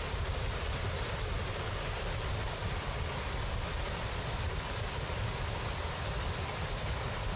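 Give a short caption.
Waterfall pouring into its plunge pool: a steady rushing of falling water.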